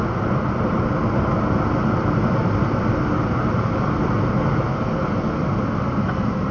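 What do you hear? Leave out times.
Truck engine and road noise heard from inside the cab.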